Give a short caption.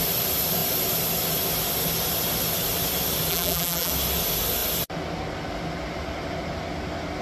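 Industrial machinery running steadily with a strong high hiss.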